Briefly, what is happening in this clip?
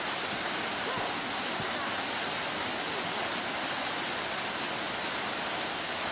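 Steady rushing of a mountain river.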